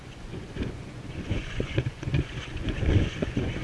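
Wind buffeting the microphone, with irregular small knocks and splashes of water against a jet ski's hull. Quiet at first, then busier and louder over the last two seconds.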